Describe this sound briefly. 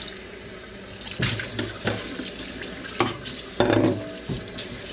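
Kitchen tap running into a stainless steel sink while hands rinse a raw Cornish hen under the stream: a steady rush of water with a few sharper splashes and knocks against the sink.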